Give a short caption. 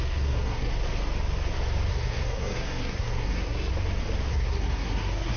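Fishing boat's engine running steadily at trolling speed, a constant low rumble, with the wake churning and wind buffeting the microphone.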